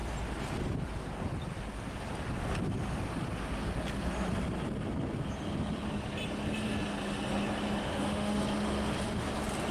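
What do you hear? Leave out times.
Heavy diesel truck engines pulling away.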